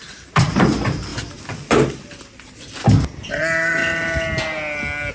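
A few knocks and one loud bang, then a sheep gives one long, steady bleat lasting nearly two seconds near the end.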